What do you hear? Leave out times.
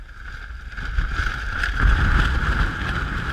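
Strong gusty wind buffeting the microphone: a rumble that swells and eases.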